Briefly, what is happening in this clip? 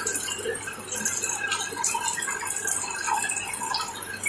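Aquarium water faintly trickling and dripping over a low steady hum.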